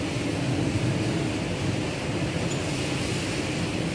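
High-pressure washer pump and motor running steadily, a loud, even mechanical noise with a low hum.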